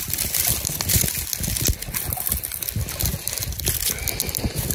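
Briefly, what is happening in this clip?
Small wood fire of feather-stick shavings crackling as it catches in a folding metal wood stove, with several sharp louder pops scattered through.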